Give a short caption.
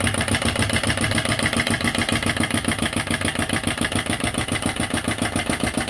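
Model flame-licker (vacuum) engine running with a rapid, even mechanical beat as its valve and piston cycle.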